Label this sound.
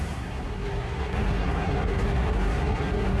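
traffic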